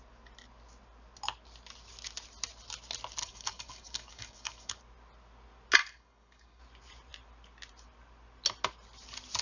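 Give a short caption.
Small screwdriver driving the laptop cooler's screws back in.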